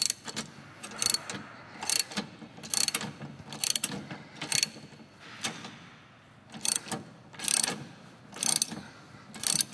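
Hand socket ratchet clicking in short bursts, roughly once a second, as a rear-suspension bolt is run down by hand.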